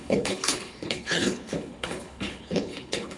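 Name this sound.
mortar and pestle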